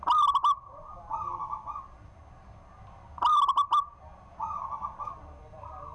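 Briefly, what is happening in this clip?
Zebra dove (perkutut) cooing.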